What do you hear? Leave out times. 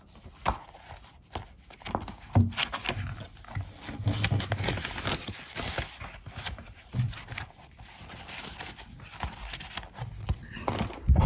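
Hands handling paper and cardboard packaging: booklet pages rustling and flipping, cardboard scraping, and light taps and clicks.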